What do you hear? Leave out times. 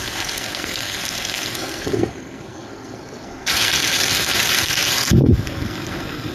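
Eggs, diced peppers and melted grated cheese sizzling in a frying pan, in stretches that cut off abruptly and resume. A few knocks come as the glass lid is lifted off.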